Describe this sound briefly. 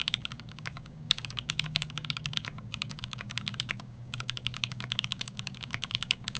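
Fast, continuous typing on a CannonKeys Brutal60 60% mechanical keyboard with an FR4 plate and NovelKeys Dry Yellow linear switches: a dense, even stream of key clacks with a few brief pauses.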